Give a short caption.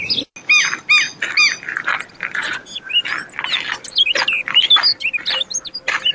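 Songbirds chirping and singing. A fast run of repeated high notes fades out, there is a brief lull.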